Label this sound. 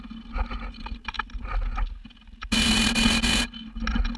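balloon burner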